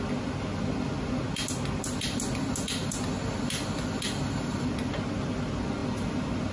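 Onion-and-milk curry sauce simmering in a carbon-steel wok over a gas burner, a steady low rumble. A quick run of about ten sharp clicks comes between about one and four seconds in.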